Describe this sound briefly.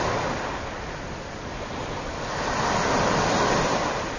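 Small waves breaking on a sandy beach.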